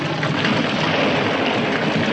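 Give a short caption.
Film soundtrack of a western chase through a collapsing canyon: a loud, continuous rumble of falling rock and galloping horses.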